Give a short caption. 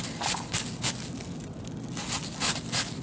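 Kitchen knife slicing an onion on a cutting board.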